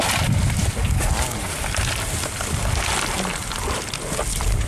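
Water splashing and sloshing as a fish trap is handled, with one sharp loud splash-like knock about a quarter second in, then scattered lighter clicks and knocks.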